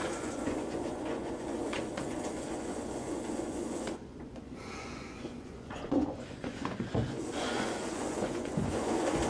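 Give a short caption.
Breakfast-table handling noise: cereal box and cartons handled and poured into a bowl in two long rustling stretches.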